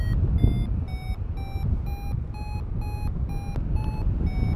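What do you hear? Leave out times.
XCtracer Mini IV variometer giving its climb tone.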